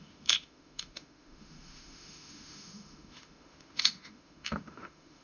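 Small RC car centre-differential parts being handled on the bench: a handful of sharp little clicks and taps, the loudest near the start and about three and a half seconds in.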